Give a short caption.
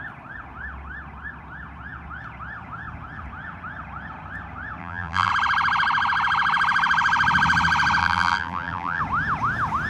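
Emergency vehicle sirens in a fast repeating yelp as a state patrol car and fire trucks pass close by.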